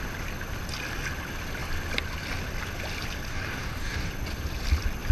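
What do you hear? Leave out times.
Fast river current rushing and splashing around a whitewater kayak, with short splashes of paddle strokes now and then.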